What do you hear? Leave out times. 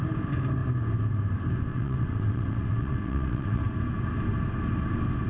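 John Deere T560i combine harvester running while harvesting wheat.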